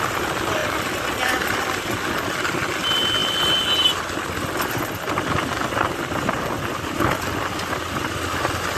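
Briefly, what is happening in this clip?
Motorcycle riding along at road speed: steady engine and wind noise.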